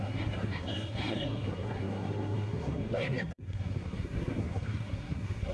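Motorcycle engine running steadily while riding, with wind and road noise. The sound cuts out for an instant a little past halfway, then the riding noise goes on.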